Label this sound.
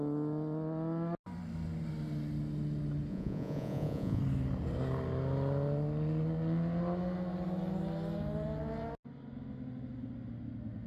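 motorcycle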